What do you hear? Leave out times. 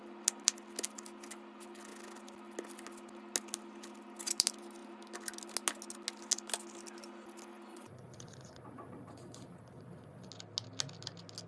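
Small clicks, taps and scraping of metal tools on the plastic AirPods Pro charging case as it is pried open and its insides worked on.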